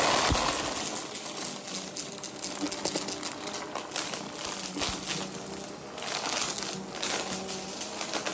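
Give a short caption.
Bissell OnePass upright vacuum running on carpet, sucking up hard debris such as wooden letter tiles, beads and buttons, which rattle and click through the nozzle over the steady motor hum. There are several louder rushes of suction as it is pushed into the pile.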